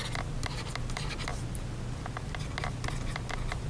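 Stylus tapping and scratching on a tablet surface while writing by hand: irregular sharp clicks, about four a second, with a short lull about halfway, over a low steady hum.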